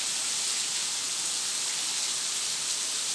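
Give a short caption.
Heavy rain pouring down steadily, a dense, unbroken hiss of rain on wet paving and standing water.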